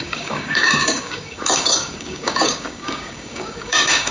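Metal spoon and fork scraping and clinking against ceramic plates during a meal: a few short clinks and scrapes, the sharpest about four seconds in.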